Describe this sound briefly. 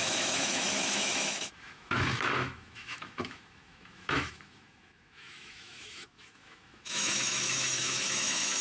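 Homemade bandsaw with wheels made from old car hubs running steadily, its motor giving a steady whine.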